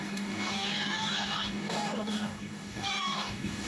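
Goats bleating twice: a long quavering bleat about half a second in and a shorter one at about three seconds.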